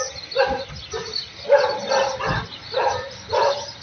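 Dogs barking over and over in short, evenly spaced barks, about two a second.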